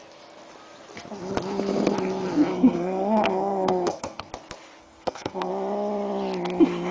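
Kitten growling over a piece of raw chicken, guarding its food from another cat: two long, steady growls, the first starting about half a second in and the second near the end, with a few sharp clicks between them.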